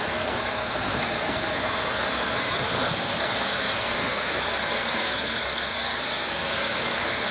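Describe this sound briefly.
Engine-driven machinery running steadily.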